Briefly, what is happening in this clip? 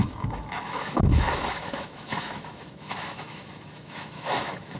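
Plastic takeout bag rustling as it is lifted and handled.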